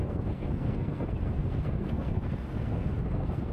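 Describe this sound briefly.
Motorbike riding through town traffic: wind buffeting the microphone over the bike's engine, a loud steady rumble.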